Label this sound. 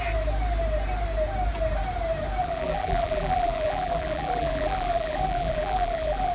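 siren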